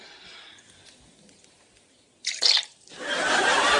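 A short, loud slurp from a teacup about two and a half seconds in, then studio-audience laughter swelling up near the end.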